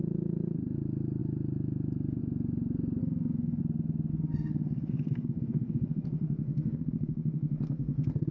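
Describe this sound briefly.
TopTrail TopLet four-stroke moped engine running under way, its pitch dropping and rising a few times as engine speed changes with the throttle. It has a newly fitted chain tensioner, which the owner says takes away the chain noise.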